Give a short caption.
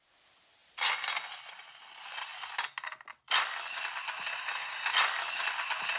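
Miniature porcelain tea set rattling and clinking on its tray as it is pushed across a hard floor on a long-handled broom.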